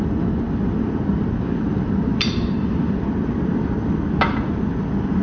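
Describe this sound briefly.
Hand hammer striking hot square steel bar on an anvil: about eight ringing blows in quick succession.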